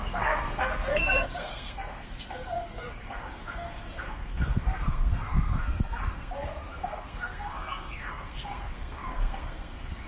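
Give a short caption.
A pack of hunting hounds baying in the distance, many overlapping calls, as they run the trail of game.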